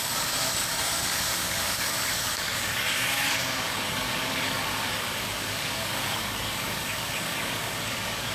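Electric rotors of a crop-spraying quadcopter drone buzzing steadily as it hovers, with a brief swell about three seconds in.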